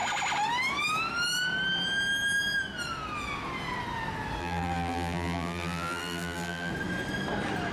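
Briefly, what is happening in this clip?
Siren of a Metropolitan Police Vauxhall Astra Estate responding car, heard over traffic noise.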